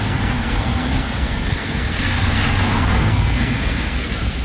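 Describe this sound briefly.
Road traffic on a rain-soaked street: several vehicles pass, each a rising and fading hiss of tyres on wet asphalt, over a steady low engine rumble and falling rain.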